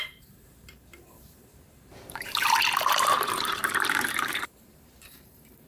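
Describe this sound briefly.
Plastic toy kitchen pieces being handled, with scattered clicks and knocks.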